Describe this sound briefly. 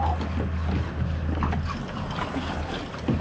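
Boat engine idling with a low steady hum, under wind and water noise.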